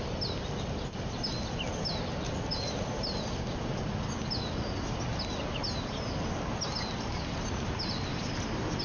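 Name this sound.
bird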